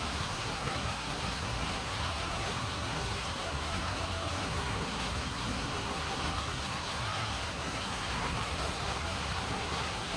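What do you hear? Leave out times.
Steady, even rush of water swirling down a whirlpool vortex into a circular drain outlet, with a low rumble underneath.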